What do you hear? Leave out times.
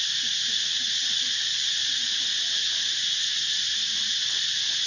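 Steady, unbroken high-pitched drone of an insect chorus calling.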